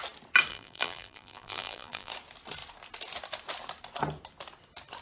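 Parchment paper crinkling and rustling, with irregular light clicks and taps, as crumbly oat and peanut butter mix is pressed down by hand into a paper-lined baking pan.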